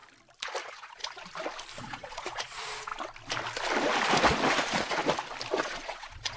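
Water splashing and lapping as boys swim, with irregular splashes that grow louder through the middle.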